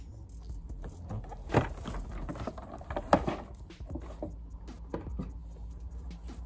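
Cardboard-and-plastic blister pack being handled and turned over in gloved hands, with small clicks and rustles, and two louder knocks about one and a half and three seconds in as it meets the wooden table.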